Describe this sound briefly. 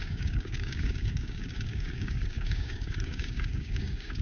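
Mountain bike ridden fast down dirt singletrack, heard from a chest-mounted action camera: wind buffeting the microphone, tyres rolling over dirt and dry leaves, and rattling clicks from the bike over bumps.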